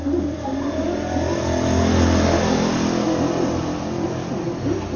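An engine running, its pitch wavering up and down over a steady low hum.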